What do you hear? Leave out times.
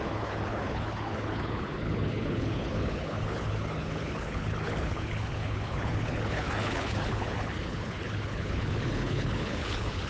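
River water rushing over rocks, with wind buffeting the microphone and a Mitsubishi Montero Sport SUV's engine running low and steady underneath.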